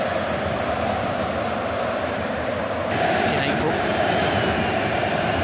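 Football stadium crowd noise: the steady sound of a large crowd of fans, with a few brief high whistle-like sounds about three and a half seconds in.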